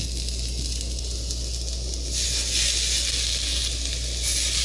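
Raw chicken wings sizzling as they are laid with tongs into an air fryer basket preheated to 400 degrees. The steady hiss grows louder about two seconds in as more wings go onto the hot basket.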